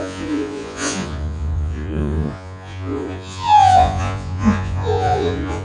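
A dog whines once about three and a half seconds in, a short cry falling in pitch, which the owner puts down to jealousy.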